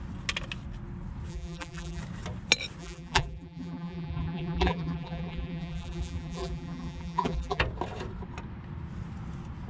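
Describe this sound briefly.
Scattered metal clicks and clinks of an adjustable wrench being fitted and turned on a turbo oil-return line fitting in the oil pan, over a steady low rumble.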